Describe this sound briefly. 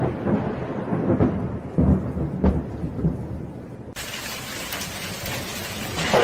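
Thunder rumbling after a lightning strike, broken by several sharper cracks.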